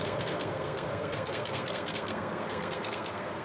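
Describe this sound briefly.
Cloth wiping and rubbing across a car's vinyl dashboard: a steady, scratchy rubbing made of many fine rapid ticks. A low hum comes and goes underneath.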